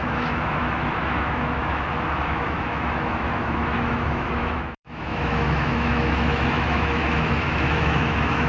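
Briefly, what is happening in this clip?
Claas Jaguar 880 forage harvester running steadily under load as it picks up and chops grass for silage, with a tractor and trailer running alongside.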